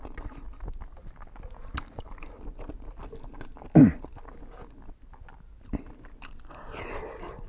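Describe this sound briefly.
Close-miked eating by hand: wet chewing, lip smacks and crunching of pig's trotters, rice and vegetables in irregular bites.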